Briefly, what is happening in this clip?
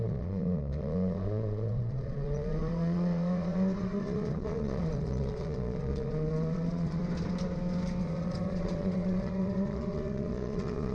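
Ford Focus rally car's 1.6-litre four-cylinder engine heard from inside the cabin, revving hard.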